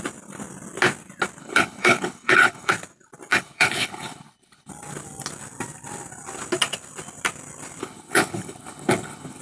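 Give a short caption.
Spoon clinking and scraping on a plate while eating rice.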